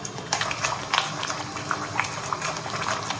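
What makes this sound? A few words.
boiling halwa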